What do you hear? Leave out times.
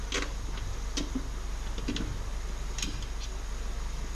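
Garage machinery running.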